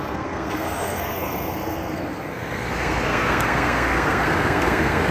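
Steady road traffic noise from passing cars, growing louder about two and a half seconds in.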